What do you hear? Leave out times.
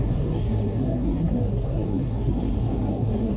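Diesel engine of a Neoplan Skyliner double-deck coach idling steadily, heard as a low rumble from inside the driver's cab.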